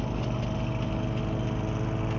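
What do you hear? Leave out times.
John Deere QuikTrak stand-on mower running steadily while mowing: a constant engine drone with the rush of the cutting deck.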